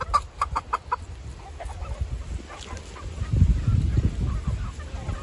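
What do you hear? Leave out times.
Flock of free-range chickens clucking.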